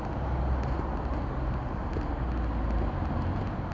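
City street traffic, with a car driving past close by: a low rumble that swells and fades over about three seconds.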